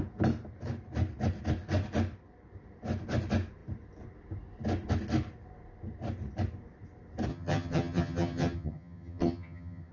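Lemon rind being rasped against a box grater in quick scraping strokes, five runs broken by short pauses. A single sharp knock comes near the end.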